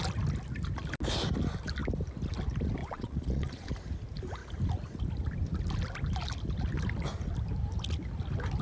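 Water lapping and splashing right at the microphone, held just above the surface, with a louder splash about one and a half seconds in.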